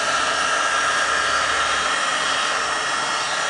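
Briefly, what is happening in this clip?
Electric heat gun (paint stripper) blowing hot air on its low-airflow, highest-heat setting: a loud steady whoosh with a motor whine.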